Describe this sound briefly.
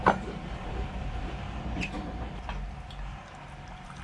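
Liquid pouring from a stainless steel vacuum flask into a ceramic cup.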